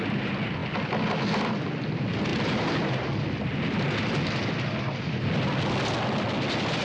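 Explosive charges going off and a wooden roller coaster collapsing: a loud, continuous crashing noise with no single impact standing out.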